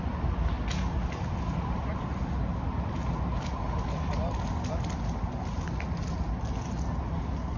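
Outdoor street ambience: a steady low rumble with scattered light clicks and faint voices.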